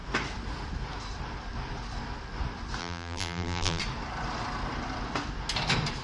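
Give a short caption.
Automatic spiral coil binding machine running.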